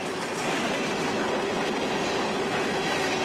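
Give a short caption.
Diesel locomotive air horn on a Norfolk Southern EMD SD70ACE sounds a short blast.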